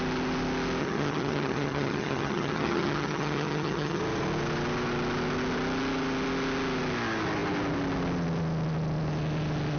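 Polaris Indy XLT snowmobile's two-stroke engine running at low revs as it rides slowly over snow, rising slightly in pitch about two and a half seconds in and dropping back lower near the end.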